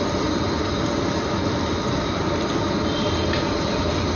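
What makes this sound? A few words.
egg cooking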